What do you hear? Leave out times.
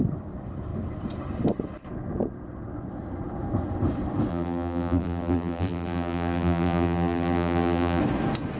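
Diesel locomotive hauling passenger coaches passes close by: a steady engine drone and wheels running on the rails with scattered sharp clicks.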